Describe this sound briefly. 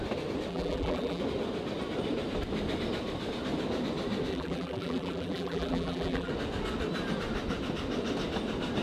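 Puffing Billy narrow-gauge steam train running, heard from an open-sided carriage: a steady rolling noise of wheels on the rails with a regular clickety-clack.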